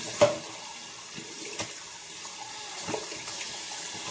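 Bathroom sink tap running while a washcloth is rinsed under it, with a few sharp knocks, the loudest about half a second in.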